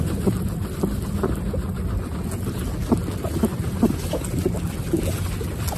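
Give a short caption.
Several guinea pigs munching fresh grass: a steady run of soft, quick chewing crunches mixed with rustling of the grass.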